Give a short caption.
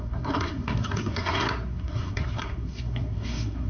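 Hard plastic rubbing, scraping and clicking as hands press a new valve and its blue push-fit tubing into place in a reverse-osmosis filter's plastic housing. The sounds are irregular.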